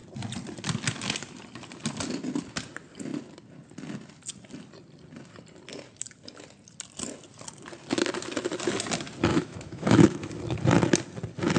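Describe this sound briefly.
Crisp rolled tortilla chips (Takis) being bitten and chewed with an irregular crackling crunch, coming in bursts through the stretch. Now and then the chip bag rustles.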